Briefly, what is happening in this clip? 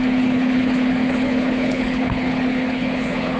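Marshmallow-factory machinery running with a steady hum and a low droning tone.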